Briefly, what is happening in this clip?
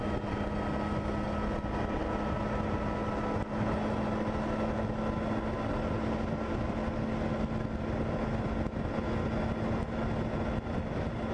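Motorcycle engine running steadily at highway cruising speed, a constant low hum under heavy wind rush on the camera microphone.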